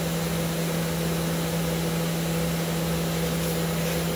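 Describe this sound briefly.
Mini five-axis CNC machine's spindle motor running with a steady hum as it carves a wooden vase blank turning in a four-jaw chuck.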